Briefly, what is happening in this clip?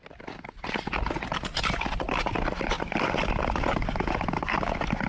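Skate blades scraping and crackling across natural lake ice in a dense, continuous hiss of small clicks.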